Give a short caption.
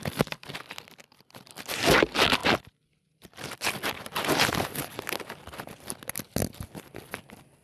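Rubbing and crinkling handling noise of a phone held in the hand, skin and clothing brushing over its microphone in uneven bursts.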